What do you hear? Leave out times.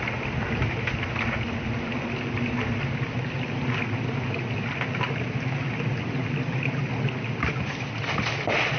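Steady outdoor background rumble and hiss, with a few short knocks and rustles scattered through it.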